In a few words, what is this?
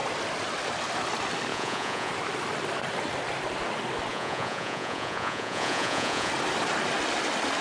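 stream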